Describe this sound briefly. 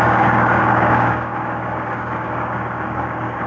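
Single-engine light aircraft's engine and propeller droning steadily, heard inside the cabin.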